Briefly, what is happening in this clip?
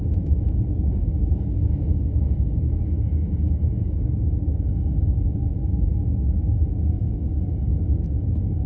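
Steady low rumble of a Tokaido Line train running at speed, heard from inside the carriage, with a single sharp click late on.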